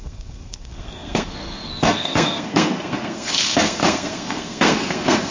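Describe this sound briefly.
Fireworks going off.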